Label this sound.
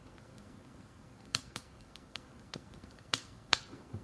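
footsteps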